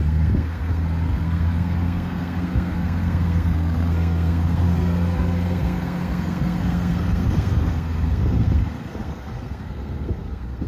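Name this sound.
off-road vehicle engine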